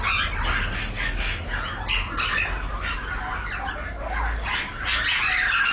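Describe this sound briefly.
Pied myna (Asian pied starling) calling without a break: a chattering run of harsh squawks and short notes, with a few rising whistled glides.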